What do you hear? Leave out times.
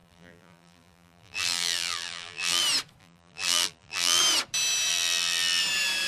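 Cordless 20 V drill driving screws into a wrapped trailer bunk board, run in about six bursts.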